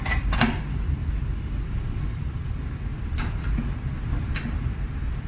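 Short clicks of fingers pressing the buttons on an automatic wire feeder's control panel: a quick cluster at the start, then three more between about three and four and a half seconds in, over a steady low hum.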